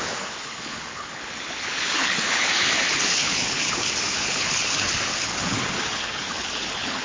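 Small sea waves washing up onto a stony, sandy beach, swelling and falling back in about three washes.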